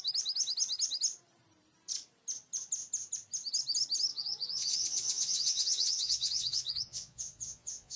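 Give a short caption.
A small songbird calling in bouts of rapid, high, sharp chips.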